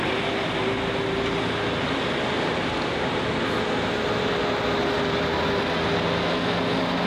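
Turbo-diesel engine of a light super stock pulling tractor idling, standing still after its pull: a steady engine rumble with a faint steady whine above it.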